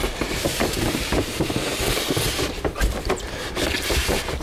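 Styrofoam packing and cardboard scraping and rubbing as a packed model bridge is slid out of its box, with many irregular knocks and clicks.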